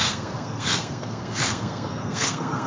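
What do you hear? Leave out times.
Steady high-pitched insect drone.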